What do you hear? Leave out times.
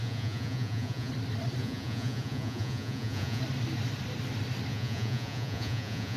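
Passenger train running on the rails, heard from a carriage window: a steady low rumble of wheels and running gear.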